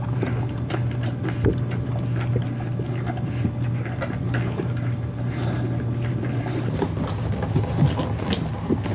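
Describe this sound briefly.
Boxer puppies and a small dog scrabbling about a carpeted ledge: scattered light clicks and scuffs of paws and claws.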